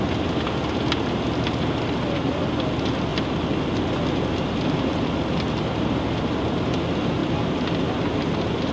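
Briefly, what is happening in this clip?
Crystal potash grains flowing and pattering over the steel of a vibrating-floor silo reclaimer, a continuous rain-like hiss over a steady low hum.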